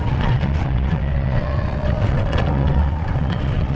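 Mine-train roller coaster running along its steel track, heard from a car on the ride: a dense, steady rumble with scattered sharp clacks.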